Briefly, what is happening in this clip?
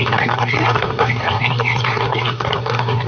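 A flock of month-old Rhode Island Red and Black Australorp chicks peeping and cheeping continuously, with a steady low hum underneath.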